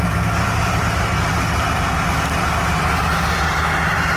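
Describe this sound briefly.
Kubota tractor's diesel engine running steadily under load while its front-mounted Kuhn mower conditioner cuts ryegrass.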